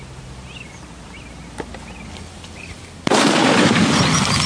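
A large 'VIP' firecracker, set off by a remote-control igniter, explodes with one sharp bang about three seconds in. A rush of crackling, spattering noise follows and fades away over about two seconds. Small birds chirp faintly before the bang.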